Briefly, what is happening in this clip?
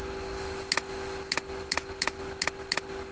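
Computer mouse clicking, many short sharp clicks at an irregular pace and sometimes in quick pairs, over a steady low hum.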